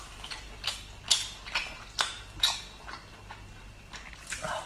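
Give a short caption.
Close-up eating sounds of someone chewing cooked chicken.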